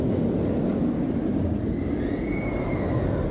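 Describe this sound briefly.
Nemesis Reborn inverted steel roller coaster train running along its track close by, a steady loud rumble of wheels on steel rails.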